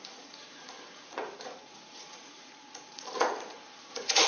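Three short metallic clicks and clinks, the last two louder, as cable pliers work at the worn clutch cable's inner wire at the handlebar lever to snip it off.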